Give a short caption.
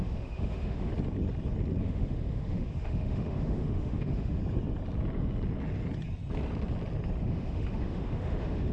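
Mountain bike rolling fast along a dirt and gravel trail, with wind rushing over the camera's microphone and tyre and trail noise underneath. The noise is steady.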